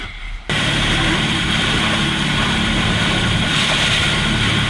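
A boat's outboard motor runs with a steady low hum under wind and water noise. The sound cuts in abruptly just under a second in, after near quiet.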